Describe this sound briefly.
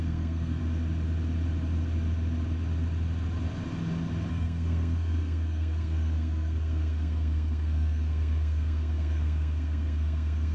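Single-engine light aircraft's piston engine and propeller droning steadily, heard inside the cabin.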